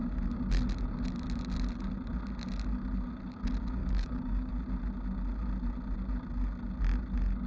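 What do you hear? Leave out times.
Bicycle being ridden: a steady low rumble with frequent sharp rattles and clicks throughout.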